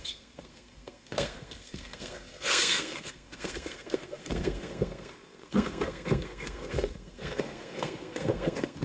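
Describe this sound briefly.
A cardboard shipping case of shrink-wrapped trading-card hobby boxes being handled and unpacked.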